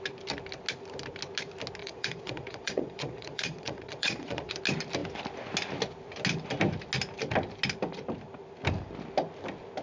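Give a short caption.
Stones and a hand tool knocking together at a rubble-stone foundation.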